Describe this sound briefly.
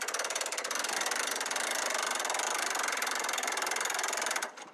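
Boat winch being cranked to haul a loaded engine hoist up onto a trailer, its ratchet pawl clicking rapidly and evenly under load.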